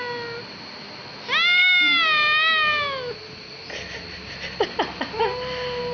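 Kitten meowing: one cry tails off just after the start, then a long, loud, drawn-out meow about one and a half seconds in. A few clicks follow, then a fainter, level cry near the end.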